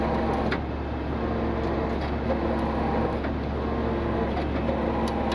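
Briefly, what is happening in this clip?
Tow truck engine running at a steady speed to power its winch during a vehicle recovery.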